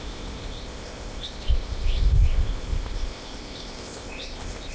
Kelling Heath, Unnamed Road, Holt, UK - Kelling Heath by Ali Houiellebecq
Listening to birds - mainly wood pigeons - in the June sunshine during Lockdown in North Norfolk in the UK. Recording made by sound artist Ali Houiellebecq.